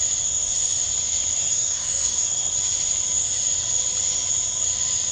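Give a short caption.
Chorus of crickets and other night insects.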